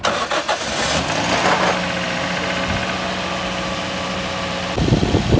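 Toyota Corolla GLI's four-cylinder petrol engine cranked by the starter for under a second, catching with a brief rise in revs, then settling into a steady idle. Its valve tappets have just been adjusted to cure an engine noise problem.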